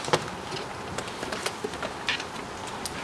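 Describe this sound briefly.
Footsteps on a stage and scattered small clicks and knocks in a hushed room.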